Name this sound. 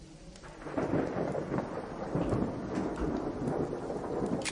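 rumbling noise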